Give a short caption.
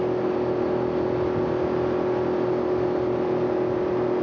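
A boat's motor running steadily at cruising speed, with water rushing in the wake.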